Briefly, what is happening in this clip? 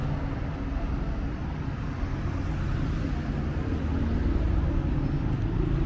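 Street traffic: motor vehicle engines running close by with a steady low rumble.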